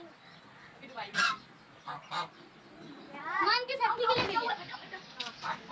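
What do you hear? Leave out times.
Domestic goose honking in bouts of repeated calls.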